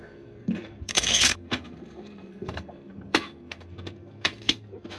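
Scattered sharp knocks and clicks, with a louder short hissing rush about a second in, over a steady low hum.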